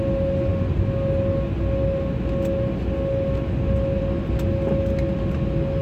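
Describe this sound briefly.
Airliner's jet engines running at taxi power, heard inside the cabin: a steady whine over a low rumble as the plane rolls onto the runway.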